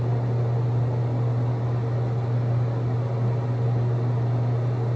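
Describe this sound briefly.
A steady low hum with an even hiss over it.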